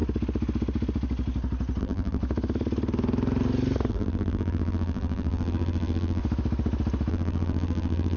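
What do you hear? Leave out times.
Sport ATV engine running steadily at low speed while riding.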